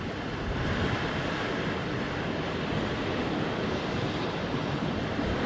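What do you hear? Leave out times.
Ocean surf washing over a rocky shoreline, with wind rumbling on the microphone.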